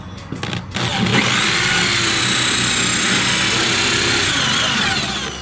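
Corded DeWalt drill spinning a hole saw through a plastic tweeter mounting plate. A few clicks come first, then the drill runs steadily under load from about a second in. Near the end its pitch falls as it winds down.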